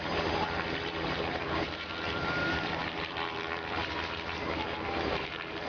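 Helicopter with a two-blade main rotor hovering low, its engine and rotor making a steady, loud drone with a low hum under a wash of noise.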